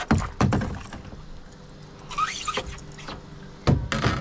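Splashes and knocks from a small cod being lifted on the line at the side of a canoe, the loudest a sharp knock about four seconds in, over the steady engine hum of a water pump running upstream.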